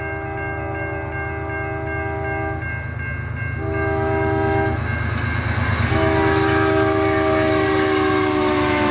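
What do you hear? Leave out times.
Grade-crossing warning bell ringing in a steady rhythm while an approaching Canadian Pacific freight train sounds its air horn in the crossing pattern of long, long, short, long; the last long blast slides slightly down in pitch as the locomotive nears.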